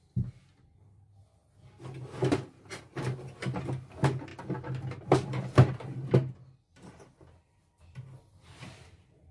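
Irregular knocks and clatter of hard plastic parts and a power cord being handled on a workbench, densest between about two and seven seconds in.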